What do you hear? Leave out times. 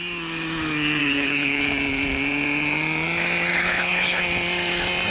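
Nitro engine of a Traxxas T-Maxx RC monster truck running at high revs.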